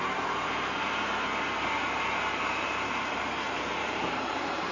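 Electric kitchen mixer running steadily at medium speed, kneading sourdough dough: an even motor whir with a faint whine.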